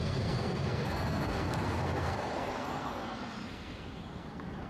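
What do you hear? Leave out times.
Bombardier Cobra low-floor tram running past close by on street track.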